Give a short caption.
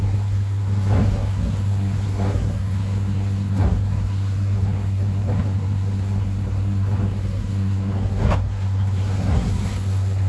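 Small motorboat's engine droning steadily, heard from inside the cabin, as the hull pounds into choppy waves.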